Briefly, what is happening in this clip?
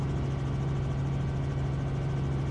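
Robinson R44 helicopter's engine and rotors running with a steady low drone that does not change.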